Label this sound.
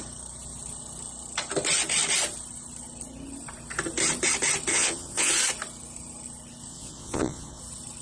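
cordless drill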